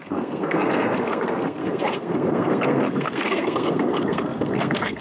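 Mud volcano gurgling: gas bubbling up through thick wet mud, with many small pops and plops.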